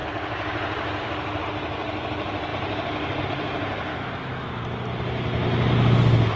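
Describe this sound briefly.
Five EMD diesel-electric locomotives, B-class B74 leading four T-class units, working hard under load on a climb with a train of grain wagons. The engines drone steadily and grow louder as they approach.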